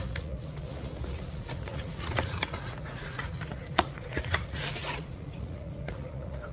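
A small cardboard box being opened by hand: a tear strip ripped off, then rustling and scraping of the card, with a few sharp clicks as the box and the case inside are handled.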